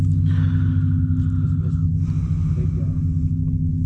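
A steady low hum with rumble throughout, with no distinct events.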